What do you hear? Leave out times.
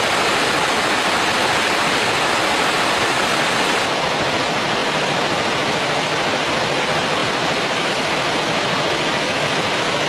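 Belt-fed light machine gun firing continuously in long sustained strings, so fast the shots run together into one unbroken noise. This is sustained fire heavy enough to heat the barrel red-hot.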